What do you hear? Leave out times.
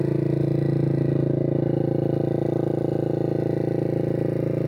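Romet Ogar 900 moped's small four-stroke single-cylinder engine catching on the kick-start and settling into a steady idle.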